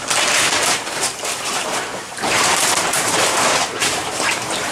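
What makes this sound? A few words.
water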